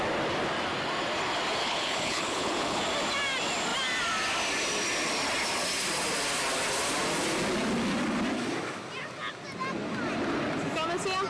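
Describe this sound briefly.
Blue Angels F/A-18 Hornet jets passing low overhead on landing approach, one after another.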